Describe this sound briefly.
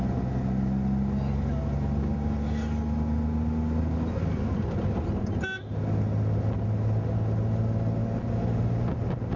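Car engine heard from inside the cabin while driving, its pitch climbing as it accelerates and falling back at gear changes.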